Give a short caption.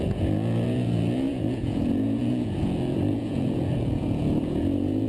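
450cc four-stroke race quad's engine heard onboard, loud and constant, its pitch rising and falling as the throttle is worked over a dirt trail.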